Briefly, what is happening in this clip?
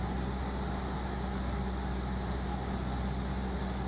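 Light aircraft's piston engine and propeller droning steadily in cruise flight, over a haze of rushing airflow.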